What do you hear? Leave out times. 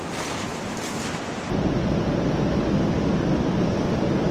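Steady rush of river water running over rocks and rapids, its loudness jumping at several points.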